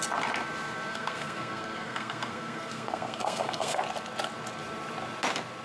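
Fingers tossing chopped ingredients in flour in a plastic bowl: soft rustling and light clicks, busiest about two and a half to three and a half seconds in, with one sharp tap against a dish near the end. A faint steady high whine sounds behind it.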